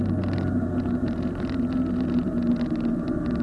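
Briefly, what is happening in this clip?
Honda Civic track car's engine running at steady revs with road noise, heard from inside its stripped cabin, with light irregular rattling from the interior.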